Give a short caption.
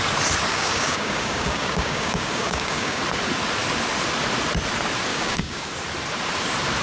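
Machete chopping sticks into kindling on a wooden stump.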